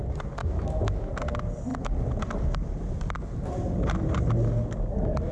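Rapid, irregular clicking of a speedcube's layers being turned by hand during a solve, several clicks a second, over a steady low rumble of room noise.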